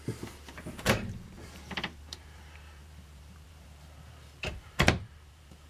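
Wooden cabinet and wardrobe doors being opened and shut: a few sharp knocks, the loudest about half a second in and a double knock about four and a half seconds in, over a low steady hum.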